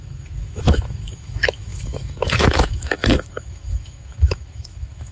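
Macaque crunching bits of food in its mouth: a handful of sharp crunches, the loudest clustered about two and a half seconds in.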